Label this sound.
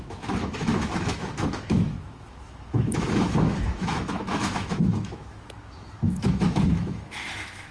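leaves rustling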